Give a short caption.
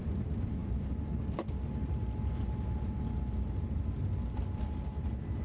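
Cabin rumble of a Boeing 787-9 touching down and rolling out on the runway with its spoilers raised, heard from a window seat over the wing.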